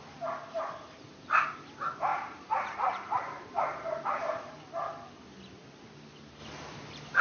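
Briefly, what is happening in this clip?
Belgian Malinois puppy barking in runs of several sharp barks.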